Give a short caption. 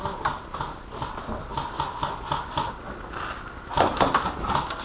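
Airsoft electric guns firing full-auto bursts.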